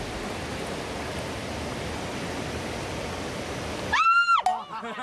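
Steady rushing of a shallow mountain stream over rocks. About three and a half seconds in it breaks off for a short, loud, high-pitched tone that rises and falls within half a second, followed by voices.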